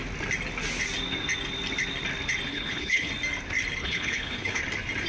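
Sugarcane juice press running, its steel rollers and gears clattering in a steady, rapid rhythm as a cane stalk is fed through and crushed.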